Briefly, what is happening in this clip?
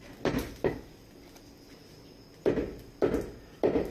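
Heavy butcher's cleaver chopping goat meat on a wooden log chopping block.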